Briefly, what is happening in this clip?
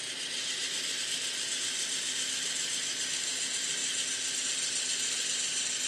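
N-scale model diesel locomotives running past, a steady whir of their electric motors and wheels rolling on the track.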